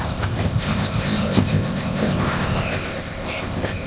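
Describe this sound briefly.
Loaded covered hopper cars of a freight train rolling past.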